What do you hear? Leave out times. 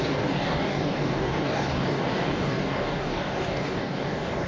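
A 1966 Ford Mustang's two-barrel V8 running under way with its automatic transmission, a steady mix of engine and road noise that slowly eases off. It runs smoothly with no unusual noises.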